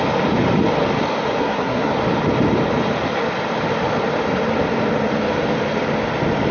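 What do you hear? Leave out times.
Kubota DC-95 GM rice combine harvester running as it works: a loud, steady mechanical noise from its diesel engine and threshing gear.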